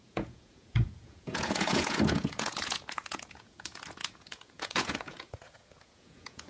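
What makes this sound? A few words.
plastic bag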